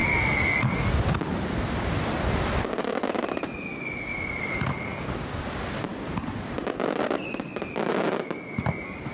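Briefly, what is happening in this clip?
Aerial fireworks display.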